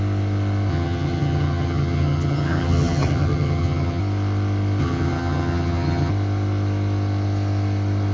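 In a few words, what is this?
hot air station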